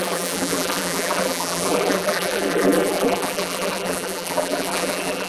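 Electric hand mixer running with its beaters in a stainless steel bowl of batter: a steady motor whir with a faint high whine.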